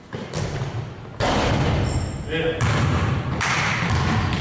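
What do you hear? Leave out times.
Basketballs bouncing and thudding on a hardwood gym floor, repeated irregular thuds echoing in the large hall.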